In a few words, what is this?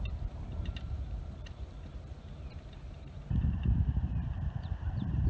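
wind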